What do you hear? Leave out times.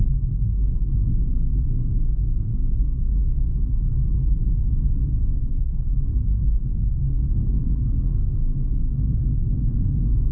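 Steady engine and road rumble heard from inside a moving car.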